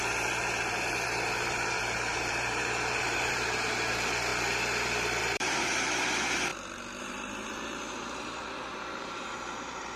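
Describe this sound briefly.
A farm tractor's diesel engine runs steadily under load as it drags a levelling plank through flooded paddy mud.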